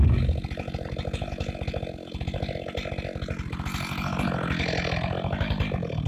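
Stihl MS 462 two-stroke chainsaw idling, with one heavy low thump about a third of half a second in as the freshly felled spruce trunk lands.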